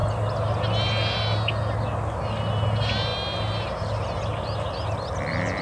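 Lamb bleating twice, short quavering calls about half a second in and again around two and a half seconds in, over a steady low background noise.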